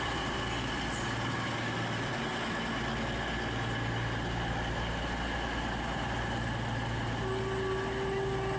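Class 222 Meridian diesel multiple unit's underfloor diesel engines running steadily at a station platform, a continuous low hum. Near the end a single steady tone sounds over it.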